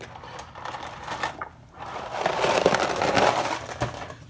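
Dry rigatoni noodles rattling in their cardboard box, then pouring out into a saucepan of water. The pour is a dense clattering rush that starts about two seconds in and lasts about two seconds.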